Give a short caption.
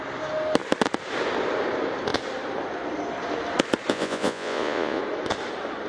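Aerial fireworks bursting, with sharp bangs and crackles coming in quick clusters several times over.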